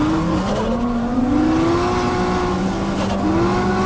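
Toyota JZX-series Tourer's 1JZ straight-six heard from inside the cabin while drifting, its revs climbing and dropping several times in a row, with tyres squealing.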